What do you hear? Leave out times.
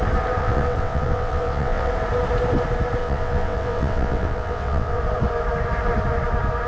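Motorcycle engine running steadily at cruising speed.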